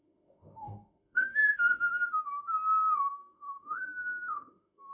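Someone whistling a slow tune, a string of held notes stepping up and down, starting about one and a half seconds in. It breaks off briefly near the end, then starts again.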